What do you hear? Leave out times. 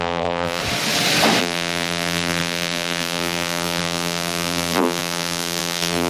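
Food sizzling on a hot teppan iron griddle.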